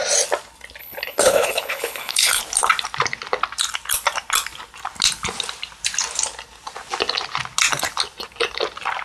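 A person chewing chewy Korean rice cakes (rosé tteokbokki), with a dense run of short, sticky mouth clicks.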